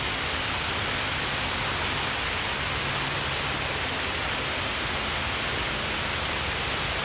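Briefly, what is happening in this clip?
Steady, even rushing noise with a faint low hum beneath it; no distinct knocks, clanks or voices stand out.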